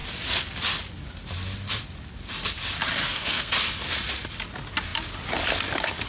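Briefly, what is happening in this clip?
Crinkling and rustling of something being handled, in several stretches, with scattered small clicks and knocks.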